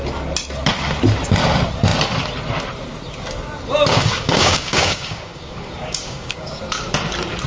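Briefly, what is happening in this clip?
Break-action shotguns firing at clay targets on a trap range.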